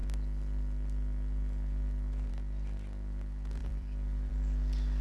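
Steady low electrical mains hum with evenly spaced overtones, and a single faint click just after the start.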